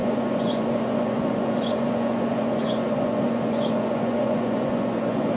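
Steady mechanical room hum with a constant low tone, and over it faint, brief soft scratches about once a second from a fine paintbrush dabbing pastel onto a resin doll's brow.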